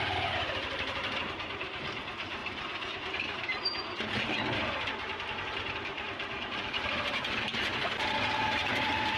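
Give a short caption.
Honda motorcycle engine pulling a sidecar, running under way, its sound growing louder and quieter in turns as it is ridden.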